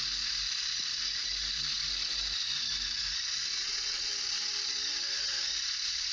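Small electric motor driving a scale-model truck's gear train and spinning a wheel: a steady, high-pitched whir.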